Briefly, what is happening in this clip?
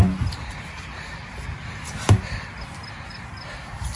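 Sledgehammer striking a large rubber tractor tire.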